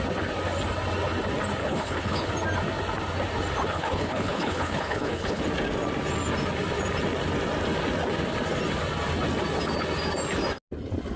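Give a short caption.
Komatsu bulldozer working: its diesel engine runs steadily with the continuous clatter of steel tracks.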